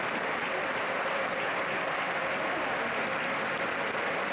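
Loud, steady noise of a packed football stadium end: thousands of supporters shouting and singing together, with a faint held tone coming through about half a second in.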